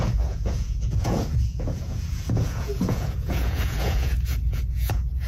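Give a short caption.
Paper towel rustling and rubbing as it is crumpled and used for wiping, with a few soft knocks of things set down on the table.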